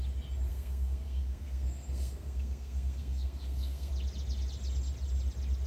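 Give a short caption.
Outdoor ambience: a steady low rumble.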